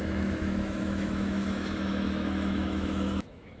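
Outboard motor of a speeding bass boat running at a steady pitch, stopping abruptly near the end.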